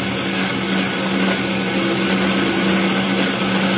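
Metal lathe running with a steady hum while its cutting tool turns down a spinning steel workpiece.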